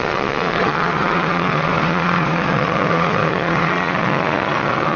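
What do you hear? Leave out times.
The diesel engine of a JCB 3DX backhoe loader runs steadily under load while it digs and loads soil.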